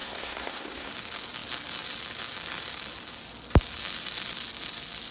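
Wire-feed welder's arc burning on a steel post: a steady, loud crackling sizzle, with one sharp pop about three and a half seconds in.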